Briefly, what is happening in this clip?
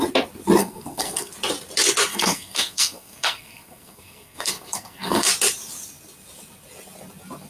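Cardboard box and paper packing being handled and rustled by hand: irregular crinkles, scrapes and light knocks.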